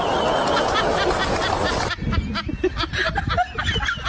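People laughing: a dense burst of laughter for about two seconds, then scattered snickers and chuckles.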